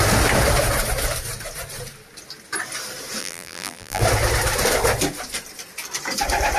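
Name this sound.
pigeon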